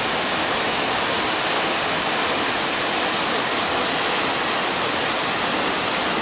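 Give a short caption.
Waterfall pouring down a narrow rock cleft: a steady, even rush of falling water.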